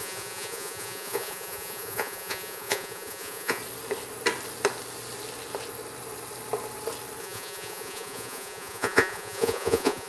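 Wooden spoon stirring diced vegetables sautéing in a nonstick frying pan, over a soft, steady sizzle. The spoon taps lightly against the pan several times, and near the end there is a short cluster of louder knocks.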